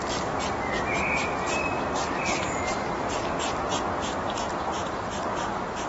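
Outdoor evening ambience: insects chirping in quick, uneven pulses, about three or four a second, over a steady background hiss, with a few faint short bird calls in the first half.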